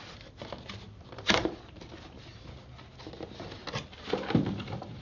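Cardboard shipping box being rummaged through by hand: rustling and scraping with scattered knocks, the sharpest about a second in, and a few more near the end.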